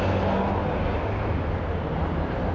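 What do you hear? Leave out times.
Steady city traffic noise from passing cars and buses, an even wash of sound over a constant low rumble.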